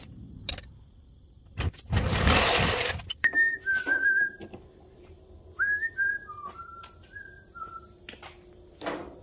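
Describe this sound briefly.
Someone whistling a short tune of about a dozen quick notes, some sliding up at their start, over scattered clicks and knocks of work on the truck.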